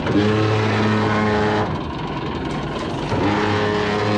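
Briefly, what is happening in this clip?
Fishing boat's engine running under wind and sea noise.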